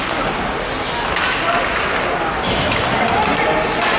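Ice hockey play on the rink: skates on the ice and sticks and puck clacking, with a sharp knock right at the start and another about one and a half seconds in. Indistinct voices rise from the rink near the end.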